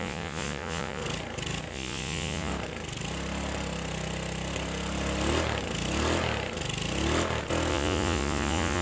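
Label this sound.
lawnmower engine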